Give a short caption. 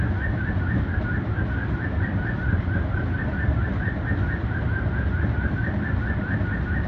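Osaka subway 25 series train running through the tunnel, heard from inside the car: a steady low rumble with a warbling high-pitched whine over it.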